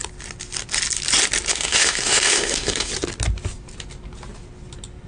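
Foil wrapper of a Donruss Optic basketball card pack torn open and crinkled by hand, in crackly bursts that are loudest one to two seconds in. A soft thump follows about three seconds in, then quieter handling.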